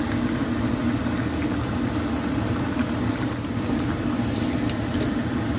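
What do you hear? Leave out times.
A loud steady mechanical drone with a low hum, over the stew simmering in its pot.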